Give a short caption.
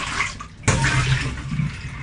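Kitchen tap running into a stainless steel sink, water splashing on and off as vegetables are rinsed by hand in a colander and a frying pan, with occasional knocks of metal.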